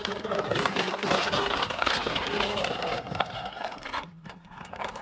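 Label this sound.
plastic crate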